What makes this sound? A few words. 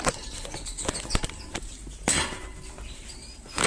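bird cage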